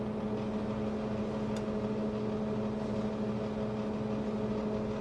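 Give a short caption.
Steady machine hum.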